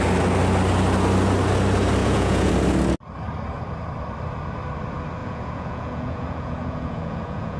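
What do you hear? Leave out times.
A tourist coach passing close by.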